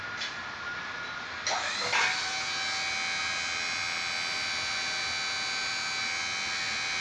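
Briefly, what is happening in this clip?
Hydraulic power unit of a direct-push soil sampling rig running steadily while the rig pushes the sampler rods into the ground.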